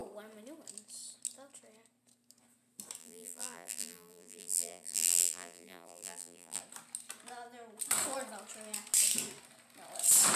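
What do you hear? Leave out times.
Beyblade spinning tops clicking and clattering against each other and the plastic stadium, many short sharp knocks at uneven spacing, with a child talking and murmuring at times.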